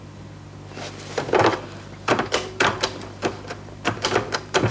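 Desk telephone being handled and dialled: a clunk as the handset is picked up, then a quick, irregular run of sharp clicks from the keys.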